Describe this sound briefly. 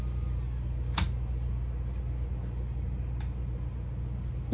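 A steady low hum from a running machine, with scattered clicks and knocks from fiber splicing tools being handled.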